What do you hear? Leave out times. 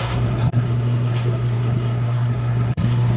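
Wooden spoon stirring a stainless steel pan of simmering hilsa mustard curry, knocking sharply against the pan a few times, over a steady low hum.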